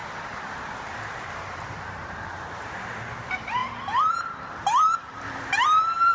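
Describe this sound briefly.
Police car sirens giving short rising whoops and chirps as patrol cars pass, over the steady rumble of passing vehicles.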